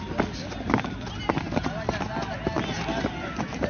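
Many people's feet landing on grass in quick, irregular thuds as a group jumps in place, with voices in the background.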